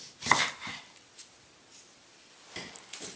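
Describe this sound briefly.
A chef's knife chopping fresh cilantro on a wooden cutting board.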